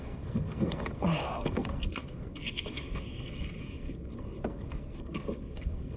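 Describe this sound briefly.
Scattered clicks and knocks from handling a spinning rod and reel aboard a fishing kayak.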